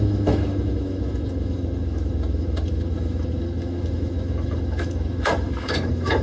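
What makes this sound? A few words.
truck engine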